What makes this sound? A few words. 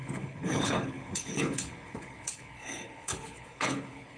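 stove lid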